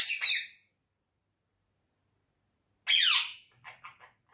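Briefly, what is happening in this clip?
Indian ringneck parakeet giving loud, shrill squawks.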